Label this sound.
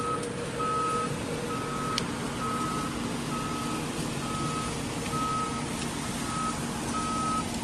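backup alarm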